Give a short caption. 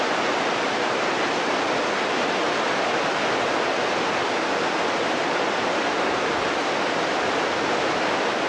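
Mountain stream running: a steady, even rush of water.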